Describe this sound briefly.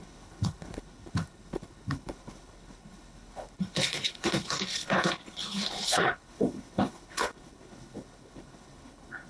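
Kitchen handling sounds.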